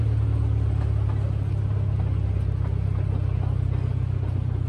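The train's engine running steadily as it hauls the carriage slowly along the track, a low, even drone.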